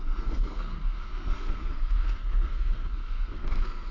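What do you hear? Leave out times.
Water splashing and rushing around a moving stand-up paddleboard, with wind buffeting the action camera's microphone as a rough, uneven low rumble.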